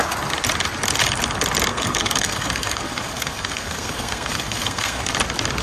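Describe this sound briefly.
Outdoor street ambience.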